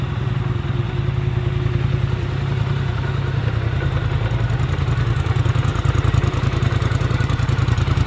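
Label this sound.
ATV engine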